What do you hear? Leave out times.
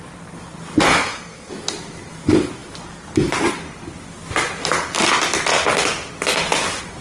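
White Nike Air Force 1 sneakers stomping and trampling a plush toy dinosaur on a wooden floor.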